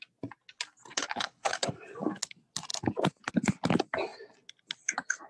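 Rapid, irregular clicking and tapping close to a computer microphone on a video call, like typing or a device being handled.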